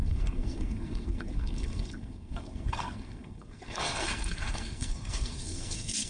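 A wet cast net being lifted out of shallow river water, with water splashing and streaming off the mesh about three and a half seconds in. A single sharp knock follows near the end.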